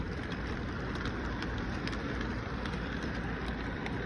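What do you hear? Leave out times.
Toy intermodal train cars rolling past on model track: a steady rolling rumble with many small rapid clicks from the wheels on the rails.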